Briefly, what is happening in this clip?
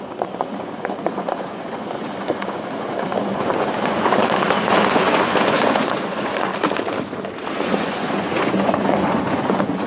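Tyres of a Porsche Cayenne SUV crunching over loose gravel and stones, with many small stones crackling and ticking.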